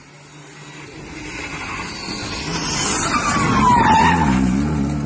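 Rally car approaching at speed and sliding through a corner, its tyres skidding on loose gravel with a brief falling squeal. Then its engine revs up and down, climbing as it accelerates away.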